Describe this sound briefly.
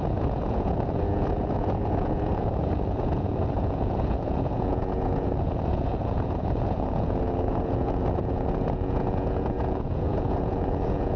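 BMW R1200GS Adventure's boxer-twin engine running through an SC Project GP aftermarket exhaust at steady expressway cruising speed. Its exhaust note holds a near-constant pitch and fades in and out under heavy wind rush on the microphone.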